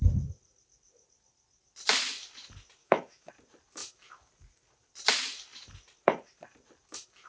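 Footsteps of several people crunching and scuffing over dry leaf litter and gritty ground, with a few low thumps at the start, two louder crunching scrapes about three seconds apart, and scattered small clicks. A faint, steady high insect trill runs underneath.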